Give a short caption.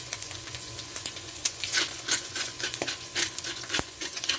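Minced pork and diced vegetables sizzling in a nonstick frying pan, stirred with a wooden spatula that scrapes and knocks against the pan in frequent sharp clicks.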